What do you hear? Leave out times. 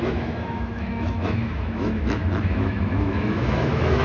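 Monster Energy monster truck's supercharged V8 engine revving hard in repeated surges, its pitch climbing and falling as it drives and jumps, with a few sharp bangs.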